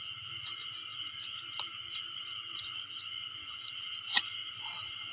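Steady chorus of crickets and other night insects, with scattered small clicks and taps from a knife cutting a large snakehead on a wooden board; one sharper click about four and a half seconds in.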